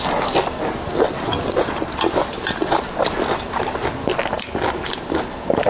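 Close-miked eating of fried vegetables: crunchy bites and chewing, heard as a quick, irregular run of crisp crunches and clicks.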